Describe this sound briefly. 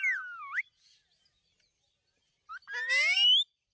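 Indian ringneck parrot calls.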